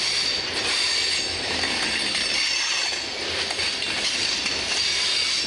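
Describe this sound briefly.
Covered hopper cars of a freight train rolling past close by: continuous wheel-on-rail rumble with a steady high-pitched squeal from the wheels.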